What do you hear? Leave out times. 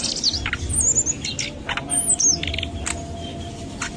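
Mugimaki flycatcher singing: bursts of quick, high twittering notes that glide rapidly up and down, broken by short pauses.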